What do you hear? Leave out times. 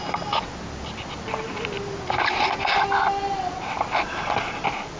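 A young child's voice in the background.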